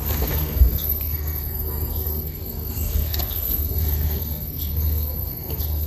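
Outdoor background: a steady low rumble with a single thump about half a second in, and faint scattered chirps of birds or insects.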